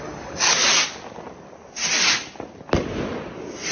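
Fireworks rockets with silver-tail lift: three short hissing whooshes as they go up, and one sharp bang of a burst about three seconds in.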